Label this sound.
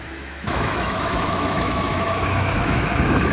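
boat engine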